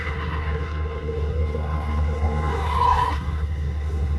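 Radio-controlled model racing boat's motor whining, its pitch rising and falling with the throttle, swelling to its loudest about three seconds in and then cutting back sharply. A steady low traffic hum runs beneath.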